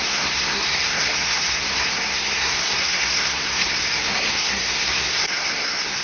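Shredded chicken cooking in a pan with a little liquid, giving a steady sizzling hiss.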